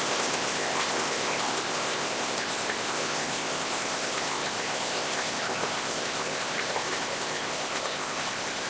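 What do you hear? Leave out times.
Heavy rain falling steadily, a constant hiss of drops.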